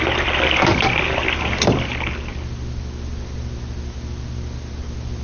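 A water-like rushing hiss with two sharp knocks about a second apart; the rush stops about two and a half seconds in, leaving a low steady hum and faint tape hiss.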